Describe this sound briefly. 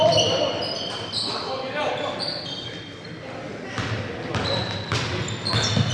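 A basketball game on a hardwood gym floor: repeated ball bounces, short high sneaker squeaks and players' shouts, all echoing in a large hall.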